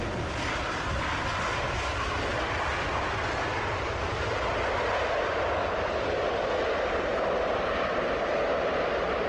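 Jet engines of an Air Canada Boeing 737 MAX 8 running loud as the airliner rolls along the runway just after landing. The noise is steady and grows a little louder in the second half.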